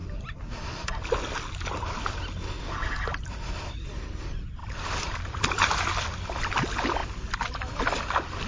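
Water splashing and sloshing in irregular bursts, busiest a little past the middle, over a steady low rumble.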